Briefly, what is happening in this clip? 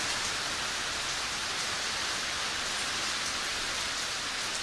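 Steady rain falling, an even hiss of drops.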